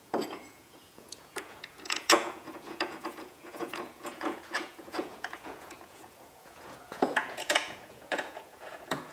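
Aluminum machine parts being assembled by hand on a workbench: a string of irregular light knocks, scrapes and metallic clinks as plates are set in place and screws are turned with a hex key.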